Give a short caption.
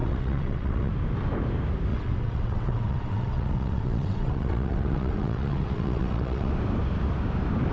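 Wind rush and road noise from riding a motorbike in traffic, with a heavy low rumble.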